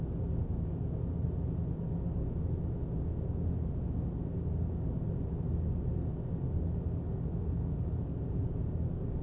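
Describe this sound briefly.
Steady low rumble with a hiss over it, unchanging throughout, and a faint high whine that slowly glides down in pitch.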